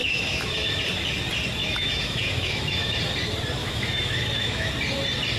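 Outdoor ambience: many short, repeated bird chirps and a steady high insect drone over a low, steady rumble.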